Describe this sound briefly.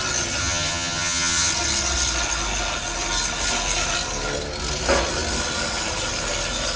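Handheld electric angle grinder cutting the old steel exhaust pipe under a truck.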